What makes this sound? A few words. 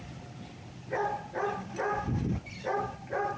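animal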